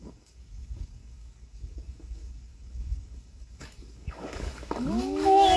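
A low rumble with a single click about three and a half seconds in, then near the end a man's loud, drawn-out shout that rises and falls in pitch, as a traíra is hauled out of the water on a bamboo pole.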